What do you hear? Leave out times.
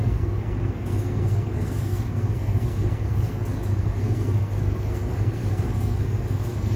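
A steady low hum, even throughout.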